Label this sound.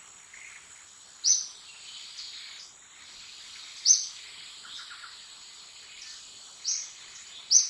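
bird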